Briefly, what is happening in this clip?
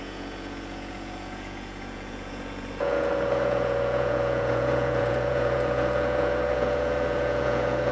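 John Deere 1025R compact tractor's three-cylinder diesel engine running steadily while pulling a corn planter row unit through tilled soil. The sound changes abruptly at the shot cuts: it is louder.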